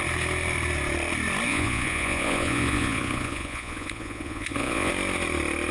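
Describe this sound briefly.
Kawasaki KFX400 quad's single-cylinder four-stroke engine revving up and down as it is ridden over a dirt track, heard from a helmet-mounted camera.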